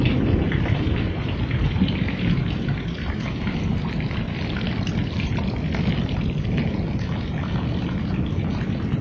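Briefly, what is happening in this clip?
Steady rain falling during a thunderstorm.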